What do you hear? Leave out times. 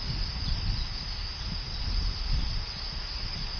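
Steady high-pitched insect chorus running without a break, over a low rumble that swells and fades.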